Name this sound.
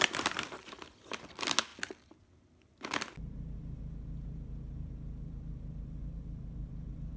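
plastic bag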